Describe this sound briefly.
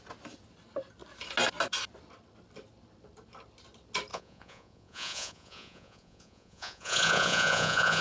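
A few scattered clicks and knocks with quiet between them.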